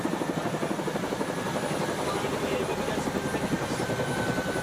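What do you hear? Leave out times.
Helicopter rotor and engine running, heard from inside the cabin, as the aircraft sets down and sits on the ground.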